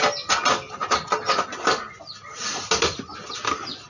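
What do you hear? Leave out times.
Sheet-metal amplifier cover clanking and scraping as it is handled and fitted back onto the chassis.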